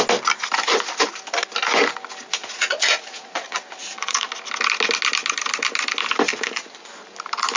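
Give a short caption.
Plastic housing of a cordless-mower battery pack being screwed shut with a hand screwdriver and turned over by hand: scattered clicks and knocks of the plastic case and the screwdriver, with several stretches of scraping.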